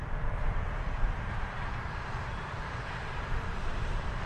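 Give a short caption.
Claas Lexion 770 TT combine harvester running under load while harvesting grain: a steady engine drone with the rush of its threshing machinery.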